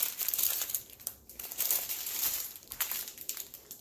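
Small plastic bags of square diamond-painting drills crinkling as they are sorted through by hand, busiest in the first two seconds and quieter after.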